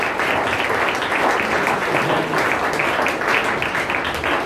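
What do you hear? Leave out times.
Audience and cast applauding: dense, steady clapping from many hands.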